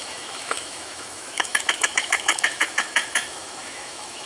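A quick run of about a dozen short, sharp animal calls, some six a second, growing louder toward the end.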